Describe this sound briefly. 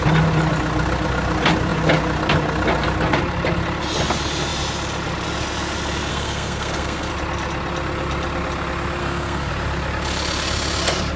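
John Deere backhoe loader's diesel engine running steadily while the backhoe digs.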